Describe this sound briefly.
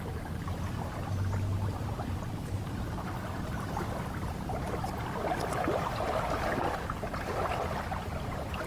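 Shallow water lapping and rippling against the shore.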